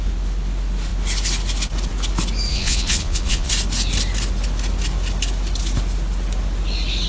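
Hands rolling a ball of polymer clay between the palms: a quick run of dry rubbing swishes for about four seconds. A bird chirps once near the end.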